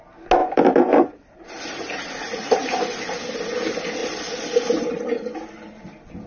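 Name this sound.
water tap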